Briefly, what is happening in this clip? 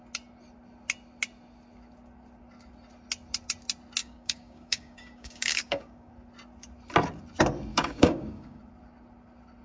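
Small plastic T-tap connectors and a crimping tool being handled while the connectors are crimped onto a thin wire.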